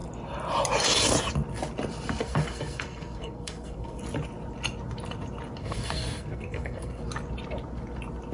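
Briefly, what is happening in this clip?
Close-up eating of instant ramen noodles and dumplings: chewing, with a few longer slurps and some light clicks of the metal spoon and chopsticks against the bowl.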